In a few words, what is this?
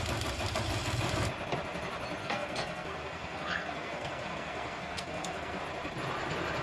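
welding, lathe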